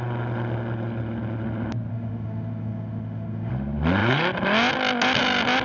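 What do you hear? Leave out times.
Cammed Gen 2 Dodge Viper GTS 8.0-litre V10 with an aftermarket exhaust, driving: the engine note climbs and drops through several accelerations, with steady cruising between.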